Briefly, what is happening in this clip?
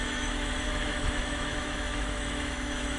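RC tricopter's electric motors and propellers humming steadily in flight.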